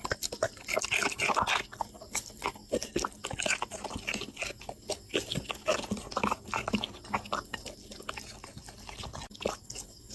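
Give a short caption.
A dog chewing and crunching vegetables taken from a hand, with irregular crisp bites and mouth smacks.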